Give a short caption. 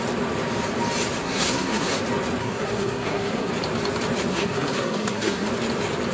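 Steady mechanical hum of room background noise, with a few faint clicks and taps scattered through it.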